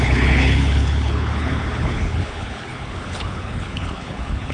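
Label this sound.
outdoor ambience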